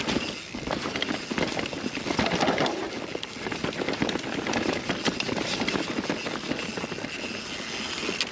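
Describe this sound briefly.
Mountain bike descending a dirt trail: rushing wind on the camera and tyre rumble, with the bike clattering over bumps in frequent short knocks and the loudness surging and dropping as the terrain changes.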